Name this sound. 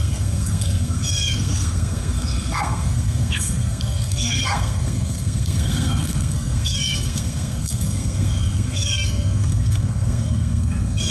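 bird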